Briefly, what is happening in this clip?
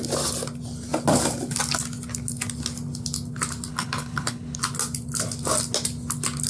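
Plastic toy packaging being crinkled and pulled open by hand: irregular crackling and rustling with scattered sharp clicks.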